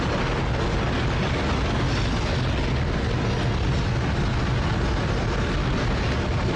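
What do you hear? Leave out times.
J-2X liquid-hydrogen/liquid-oxygen rocket engine firing on a test stand: a loud, steady rumble of noise, strongest in the deep bass, that does not let up.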